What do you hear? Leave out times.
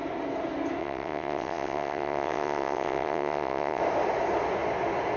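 Singapore MRT Circle Line train running between stations, heard from inside the passenger car.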